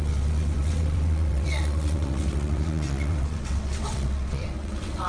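Diesel engine and drivetrain of an ADL Enviro 400 double-decker bus heard from inside the passenger saloon while the bus is under way: a steady low drone with a faint whine above it. About three seconds in, the deep drone drops away as the engine eases off.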